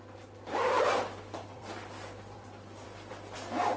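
A rucksack's fabric and straps being handled, with a rasping, zip-like rustle about a second in and a shorter one near the end, over a steady low hum.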